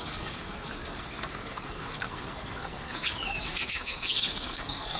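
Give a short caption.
Woodland ambience: small birds chirping and trilling, with a few short whistled slides, over a soft steady hiss.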